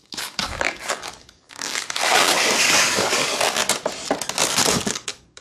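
A balloon being blown up by mouth while coiled around the fingers: a few short puffs, then a long stretch of dense rubbing and crinkling as the coils fill, dying away near the end.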